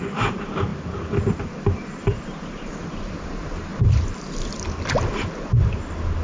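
Canoe being paddled on calm water: soft paddle strokes and scattered small knocks, with two louder hollow thumps against the canoe hull about four and five and a half seconds in.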